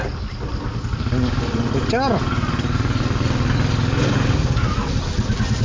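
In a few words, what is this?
motorcycle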